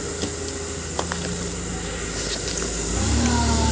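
An engine running steadily at low pitch, growing louder about three seconds in, with a few faint clicks before it.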